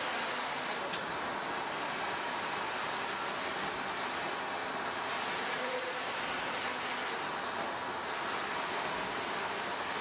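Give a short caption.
A 2.5 m UV flatbed printer running: a steady mechanical hiss and whir as its print carriage with the UV curing lamps sweeps over the bed.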